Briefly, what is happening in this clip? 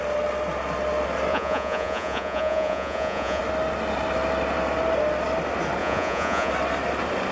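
Caterpillar D8 crawler dozer's diesel engine working under load and its steel tracks clanking as it drags a crushed pickup truck on its rear ripper. A steady whine runs through the noise, drops.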